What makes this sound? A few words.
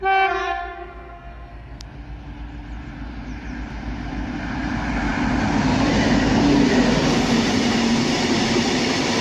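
freight train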